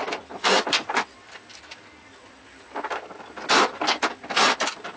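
Cordless power driver with an 8 mm swivel socket spinning out clutch-cover bolts on a Can-Am ATV, in short bursts. A cluster of bursts comes about half a second in, then a pause of about a second and a half, then several more in quick succession toward the end.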